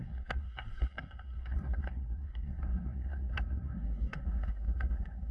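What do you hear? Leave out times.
Wind buffeting the microphone as a bicycle rides along, over a steady low rumble of tyres on tarmac.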